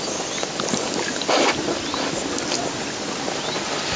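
French bulldog rooting with her nose in shallow sea water among seaweed, making a few short, noisy snuffling splashes, the loudest about a second in.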